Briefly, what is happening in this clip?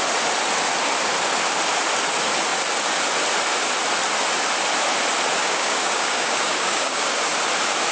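Steady hiss of a heavy downpour.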